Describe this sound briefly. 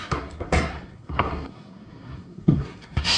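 Hand backsaw with a brass back cutting a small piece of wood with quick back-and-forth strokes. The strokes come in short spells with brief pauses between them.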